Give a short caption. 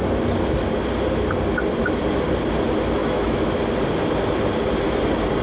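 Cockpit noise of an ATR 72-600's Pratt & Whitney PW127M turboprops and airflow during the flare and touchdown.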